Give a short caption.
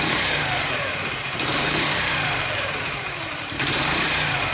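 Honda Chaly's small single-cylinder four-stroke engine running and revved again and again, each rev falling back. A light rattle, karakara, goes on through it, unchanged after the cam chain tensioner was refitted, which the owner takes to come from the cylinder head or cam chain area.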